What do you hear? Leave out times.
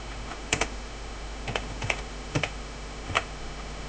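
Computer keyboard being typed on.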